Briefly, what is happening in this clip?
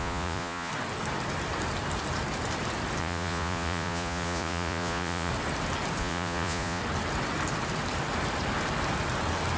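Heavy downpour: a steady, dense hiss of rain pouring down.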